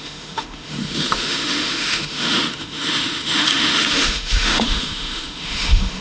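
Crackling rustle of a North American porcupine shuffling and turning in dry debris in a narrow gap, with a few short dull bumps near the end.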